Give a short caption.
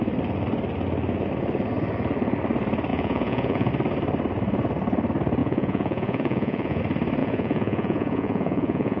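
Helicopter hovering, its rotor a steady, rapid chop that holds an even level throughout.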